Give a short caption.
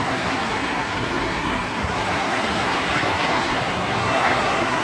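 Steady wash of lagoon waves and water around people standing in the shallows, with wind rumbling on the camcorder microphone.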